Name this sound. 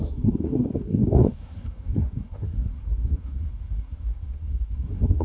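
wind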